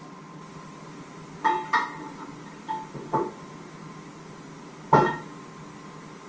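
A white mug and a red flask being handled and set down on a wooden worktop: five short clinks and knocks, each ringing briefly, the loudest about five seconds in. A faint steady hum runs underneath.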